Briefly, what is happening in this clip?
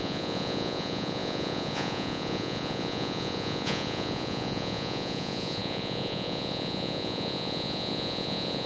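Extruded snack-flake production line running.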